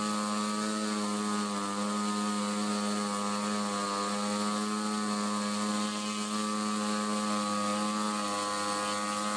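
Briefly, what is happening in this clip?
XYZ 53cc twin-cylinder boxer gasoline engine of a large RC model warbird, turning its propeller through Keleo scale exhaust stacks, running at a steady high speed.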